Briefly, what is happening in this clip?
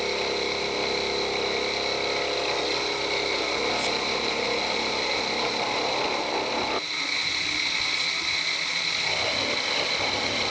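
Milling machine spindle running a small end mill through an F114 steel block: a steady high whine over the grinding noise of the cut.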